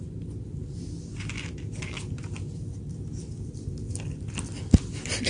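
A Cavalier King Charles Spaniel puppy mouthing and chewing, with small scattered clicks and rustles and one sharp click about four and a half seconds in.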